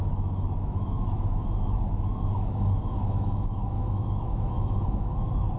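A fire truck's siren cycling up and down about twice a second, over the steady drone of the 2003 Pierce Dash's diesel engine under way.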